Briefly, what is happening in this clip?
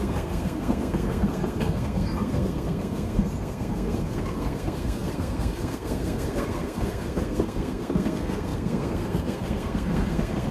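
Narrow-gauge heritage railway carriage running along the track: a steady rumble of wheels on rails, with small scattered clicks and knocks.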